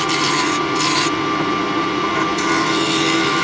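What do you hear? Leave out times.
Wood lathe running while a turning tool cuts into a spinning hardwood chisel-handle blank. The tool gives a steady scraping over the motor's hum.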